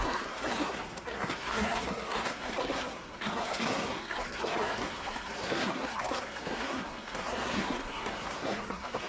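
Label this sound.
stream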